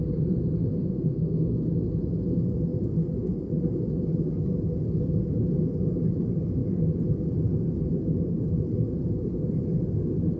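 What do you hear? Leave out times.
Steady cabin drone of an Airbus A320-214 airliner in flight: engine and airflow noise heard from inside the passenger cabin, a deep even rumble with a faint high whine over it.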